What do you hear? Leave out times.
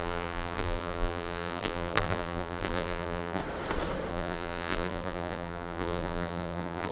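Longboard wheels rolling on asphalt with a steady rumble, and motor traffic running close by.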